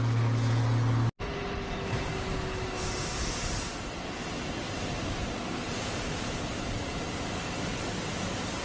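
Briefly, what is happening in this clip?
Gleaner combine harvesters running in the field: a steady, loud, low engine and machinery hum.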